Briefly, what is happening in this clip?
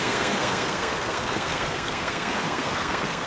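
Small lagoon waves lapping and washing.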